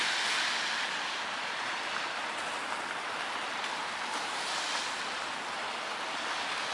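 Street noise with a tram passing along its track: a steady rushing wash without any clear tones. It cuts off abruptly near the end and gives way to a quieter outdoor background.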